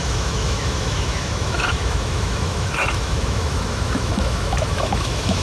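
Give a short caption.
A few sharp clicks and knocks from handling tools and a bucket of hydraulic oil.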